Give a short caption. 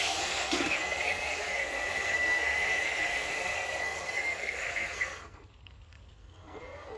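Traxxas TRX-4 crawler's Titan 550 brushed electric motor and gearbox whining as the 1/10-scale truck drives through shallow water and mud, the pitch rising and falling with the throttle. The sound comes in several separate takes that start and stop abruptly.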